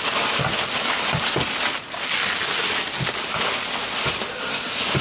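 Crumpled paper and plastic wrapping crinkling and rustling as a small item is unwrapped by hand, with a few light knocks as it is handled on the table.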